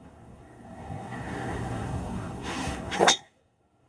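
Golf driver striking a ball: one sharp, loud impact a little over three seconds in. Before it comes a rushing noise that builds steadily.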